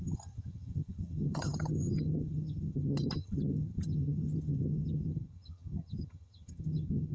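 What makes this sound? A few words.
rocks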